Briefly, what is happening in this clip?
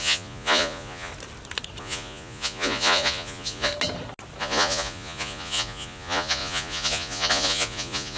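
Fresh vegetable stems, leaves and flower buds being snapped and pinched apart by hand, many irregular crisp snaps and rustles, with pieces dropping into a steel basin.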